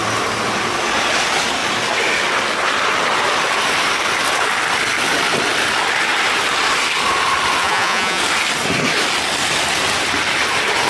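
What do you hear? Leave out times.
Water spraying onto sugarcane mulch and plants as a vegetable bed is watered: a continuous rain-like hiss that swells and fades in loudness.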